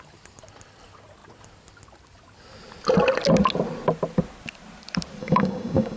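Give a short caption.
Water splashing and sloshing in irregular bursts as a hooked tench thrashes at the surface and is brought into a landing net.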